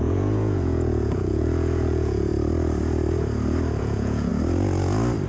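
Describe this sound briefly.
Dirt bike engine, loud and close, revving up and down again and again as it is ridden hard over a rough trail. A few brief knocks and rattles come through from the bike.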